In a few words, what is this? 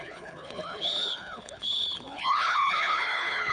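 referee whistle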